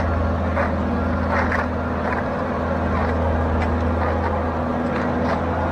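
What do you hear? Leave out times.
John Deere tractor's diesel engine running steadily under load, pulling a pipe ripper through wet ground, with frequent light irregular knocks and rattles over it.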